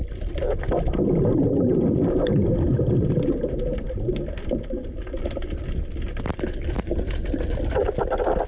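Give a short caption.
Muffled, low water noise heard underwater around a free diver.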